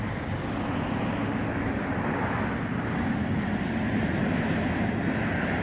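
Steady rumble of road traffic, swelling a little in the second half as a vehicle passes.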